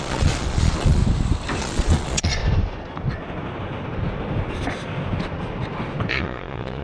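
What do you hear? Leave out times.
Rustling and bumping of clothing against a body-worn camera's microphone during a climb, over an uneven low rumble with scattered knocks.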